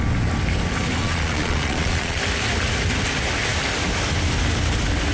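Steady rushing-water noise over a low rumble, the water sound growing stronger about a second in.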